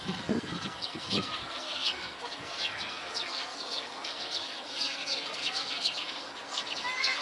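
Many small songbirds chirping together: a dense, continuous chorus of short, high calls and brief trills that overlap throughout.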